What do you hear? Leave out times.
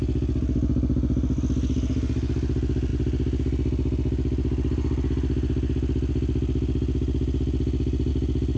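A quad bike's engine idling steadily.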